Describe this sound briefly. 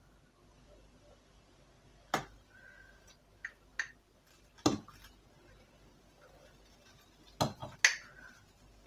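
Metal spoon clinking and knocking against a stainless steel pot and glass jars as nectarine halves in syrup are scooped out and put into the jars.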